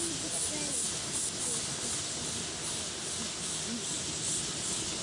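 Mount Washington Cog Railway steam locomotive hissing steam with a rhythmic exhaust chuff of about two to three beats a second; the beat fades in the middle and picks up again near the end.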